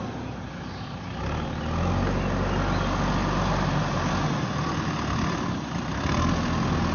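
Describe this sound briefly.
Diesel engine of a JCB 3DX backhoe loader running under load as it pushes soil.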